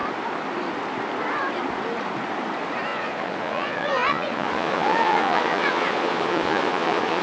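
Steady rush of river water running over rocks in a shallow rapid, with voices of people in the water calling out over it, most clearly about three and a half to five and a half seconds in.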